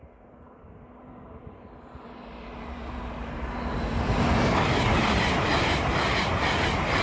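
LNER Azuma high-speed train approaching and passing at speed. Its rush grows steadily louder and is loudest about four and a half seconds in as the front reaches the crossing. After that a steady rushing carries on, with a fast, even beat of wheels over the rails as the carriages go by.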